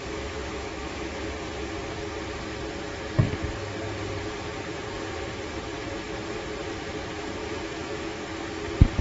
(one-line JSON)
{"title": "Byker Bridge, Newcastle upon Tyne, UK - Ouseburn River through a tube", "date": "2019-10-13 15:12:00", "description": "Walking Festival of Sound\n13 October 2019\nOuseburn River through a tube", "latitude": "54.98", "longitude": "-1.59", "altitude": "14", "timezone": "Europe/London"}